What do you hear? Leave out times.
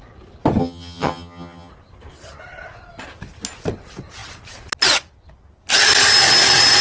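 A few sharp wooden knocks as boards are handled.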